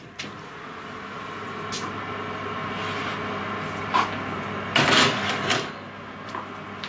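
Oven door opened and a metal baking tray pushed onto the oven's wire shelf, a few knocks and then a loud scrape and clatter of metal on metal about four and a half seconds in, over a steady rushing noise.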